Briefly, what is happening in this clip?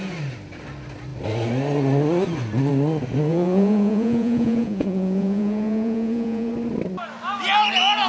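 Rally car engines revving hard as the cars pass on dirt stages, the pitch repeatedly climbing and dropping through gear changes, in a string of short clips with abrupt cuts.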